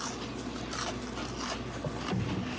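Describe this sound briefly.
A person biting and chewing deep-fried jerk liver.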